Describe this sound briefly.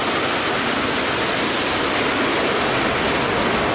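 Steady roar of ocean surf breaking on the reef, a dense even rush of white water.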